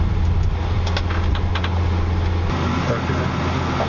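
A vehicle engine idling with a steady low drone, heard from inside the cab, with a few sharp clicks in the first two seconds.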